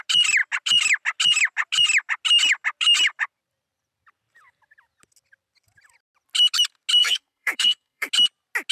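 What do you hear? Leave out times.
Caged grey francolins (teetar) calling.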